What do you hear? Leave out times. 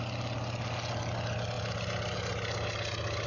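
Antonov An-2P biplane's nine-cylinder Shvetsov ASh-62 radial engine and propeller running steadily on a low pass.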